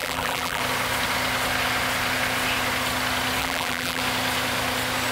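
Steady low hum of an idling engine, holding one pitch throughout.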